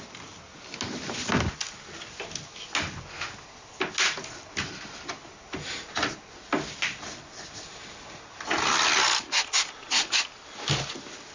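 A cloth rubbing and wiping the polished wooden case of a piano in short, irregular strokes, with light knocks of handling. About eight and a half seconds in there is one longer wipe, followed by a quick run of short strokes.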